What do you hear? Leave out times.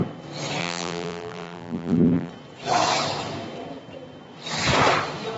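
Pages of a spiral-bound sketchbook being turned and handled.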